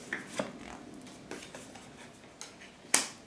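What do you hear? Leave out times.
Tarot cards being handled and drawn from the deck: a scatter of short clicks and rustles.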